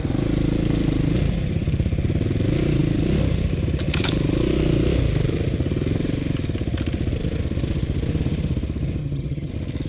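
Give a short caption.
Dirt bike engine running hard and revving up and down as it is ridden along tight single track, with a few sharp clicks and knocks.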